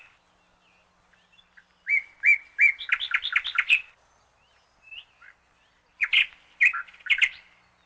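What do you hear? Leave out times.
A songbird singing.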